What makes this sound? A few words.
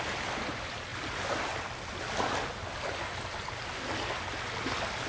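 ambient noise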